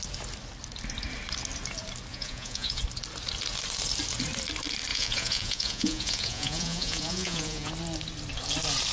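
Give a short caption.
Hot oil sizzling and crackling with many fine pops as banana-leaf-wrapped parotta parcels shallow-fry in a wide iron pan.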